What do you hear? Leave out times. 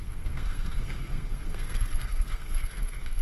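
Mountain bike riding a rough dirt singletrack.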